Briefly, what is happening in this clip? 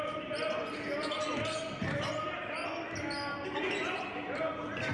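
Live basketball game: the ball bouncing and dribbled on a hardwood court, many short knocks, over voices of players and spectators that carry no clear words.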